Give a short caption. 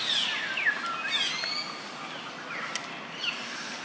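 Birds calling.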